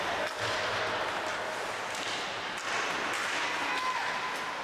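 Ice hockey play in an arena: sticks and puck clacking and thudding against the boards, several sharp strokes over a steady crowd noise.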